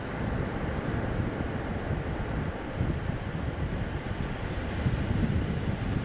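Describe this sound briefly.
Ocean surf breaking steadily on the beach.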